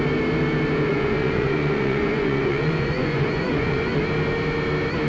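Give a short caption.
Electric motors and propellers of a small camera drone, heard from its own onboard camera: a loud, steady whine over a hum.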